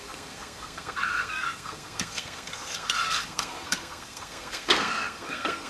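Long metal spoon stirring and scraping in a large stainless steel stock pot of steaming fish broth, with a few sharp clinks of metal on the pot.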